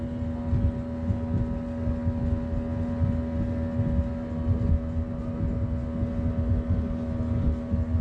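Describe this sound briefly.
Outboard motor of a small motorboat running steadily at speed, a constant engine tone over a rumbling rush of water and wind.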